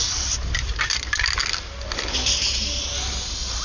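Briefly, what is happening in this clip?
Aerosol spray-paint can hissing in long bursts with short breaks between strokes as black outlines are sprayed onto rough concrete.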